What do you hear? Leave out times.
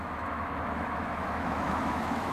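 EMD diesel freight locomotive approaching slowly across a steel truss bridge, its engine a low steady drone.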